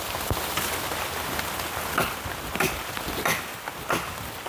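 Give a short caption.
Dry wood being chopped by hand with a blade.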